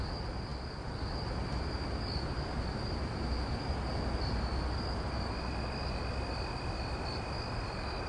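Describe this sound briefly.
Crickets trilling steadily, a continuous high chirring.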